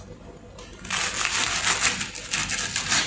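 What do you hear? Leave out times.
Kitchen knife sawing through a freshly fried panko-crusted chicken katsu cutlet, the crisp breadcrumb coating crunching and crackling.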